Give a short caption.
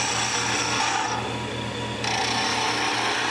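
Wood lathe running with a steady hum while a turning tool cuts a bead into a spinning lacewood spindle.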